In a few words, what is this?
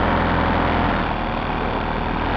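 RC airplane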